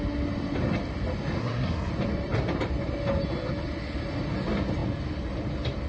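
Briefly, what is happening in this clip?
Kobelco SK140 hydraulic excavator's diesel engine running steadily as it digs and loads rock, with a steady hum under it. Sharp clanks of the steel bucket and rock come several times.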